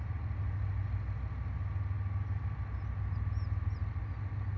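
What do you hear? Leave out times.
Steady low hum with a thin steady whine above it from a standing passenger train.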